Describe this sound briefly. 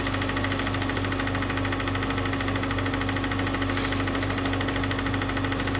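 Film projector running: a steady mechanical hum that never changes.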